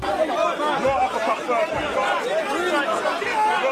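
Ringside crowd at a boxing bout shouting and calling out over one another, many voices overlapping at once in a large hall.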